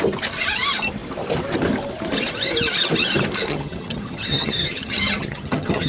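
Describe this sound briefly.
Penn Battle III spinning reel being cranked steadily against a hooked fish on a hard-bent boat rod, its gears whirring and clattering. Boat noise and wind on the microphone sit underneath.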